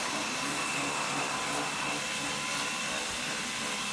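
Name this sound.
machinery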